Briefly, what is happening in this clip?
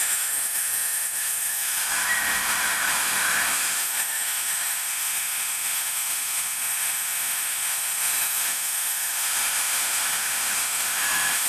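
Cordless Dyson stick vacuum running with its nozzle pressed to the valve of a vacuum compression bag, drawing the air out of the clothes-filled bag.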